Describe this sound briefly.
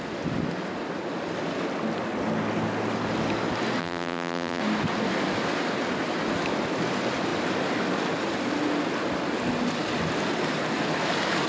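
Surf washing over the rock shelf.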